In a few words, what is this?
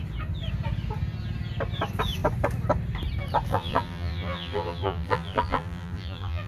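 chicken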